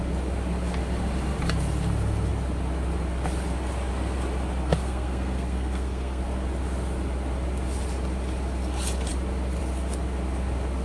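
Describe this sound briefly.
A steady low hum runs under faint, scattered crinkles and soft creasing of a sheet of paper being folded by hand.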